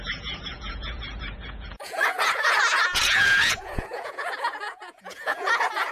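People laughing. About halfway through, the sound changes abruptly, and two loud identical short sounds follow, about three seconds apart.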